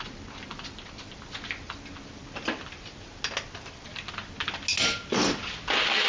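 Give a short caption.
Handheld power drill boring a hole through a solar panel's metal frame with a larger bit, its motor speed rising and falling as the trigger is eased, with two brief stops. Light clicks and handling noises come first, as the bit is fitted.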